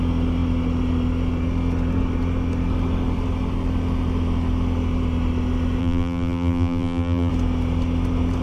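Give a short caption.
ATV engine running at a steady speed while riding along a trail, a constant drone with an unchanging hum.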